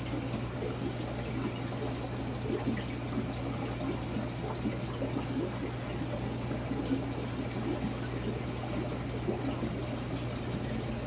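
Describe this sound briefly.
Large aquarium's circulating water burbling and trickling steadily, over a constant low hum from its equipment.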